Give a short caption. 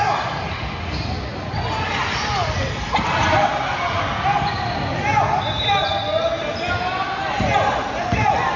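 A basketball bouncing on a hardwood gym floor, with voices of players and spectators calling out, all echoing in a large gym. Brief high squeaks of sneakers on the floor come now and then.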